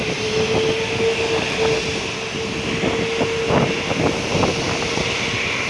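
Distant Airbus A330 jet engines running with a steady droning tone. Wind buffets the microphone with a rough rumble over it.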